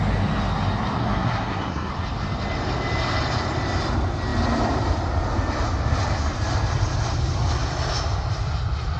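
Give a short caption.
Airbus A320-214 on final approach with gear down, its CFM56-5B jet engines growing steadily louder as it comes in low.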